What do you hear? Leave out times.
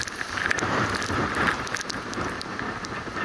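Storm at the sea's edge: gale-force wind and breaking waves washing over rocks, with rain and spray crackling against the microphone.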